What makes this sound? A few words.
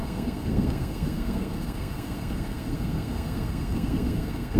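reed pen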